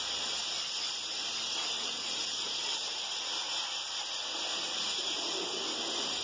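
High-pressure water jet from a pressure-washer lance spraying onto a truck, a steady, unbroken hiss.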